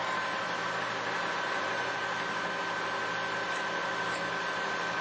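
Mori Seiki MR-1500 geared-head toolroom lathe running under power, a steady whine from its headstock gearing over an even hiss.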